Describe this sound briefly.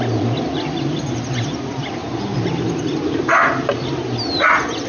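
Belgian Malinois puppy barking in short single barks.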